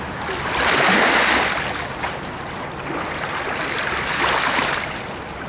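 River water splashing and lapping around a swimmer moving through it, with a louder swell of splashing about half a second in and a smaller one about four seconds in.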